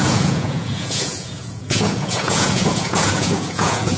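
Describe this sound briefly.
Pneumatic wire mesh welding machine cycling.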